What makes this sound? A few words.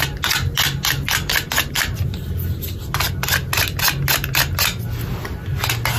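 hand tool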